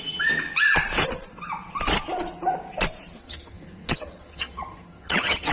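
Pomeranian puppy yapping: six short, very high-pitched yips, about one a second.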